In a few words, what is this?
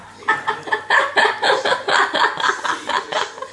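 laughter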